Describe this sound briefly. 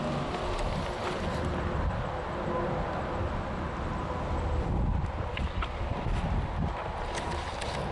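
Wind buffeting the microphone: a rough low rumble that swells and eases with the gusts.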